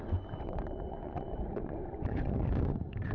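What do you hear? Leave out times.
Muffled rushing and bubbling of water around a submerged camera as a swimmer dives, with scattered small knocks.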